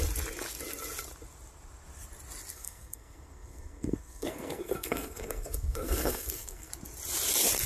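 Dry brush and grass rustling and crunching as it is pushed through. Near the end a louder, longer rustle comes as a plastic ball is pressed into dry, dead stems.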